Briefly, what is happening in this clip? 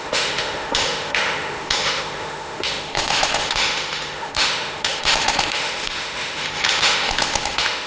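Paintball markers firing.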